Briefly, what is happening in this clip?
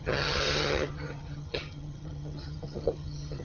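A sheet of paper being folded by hand.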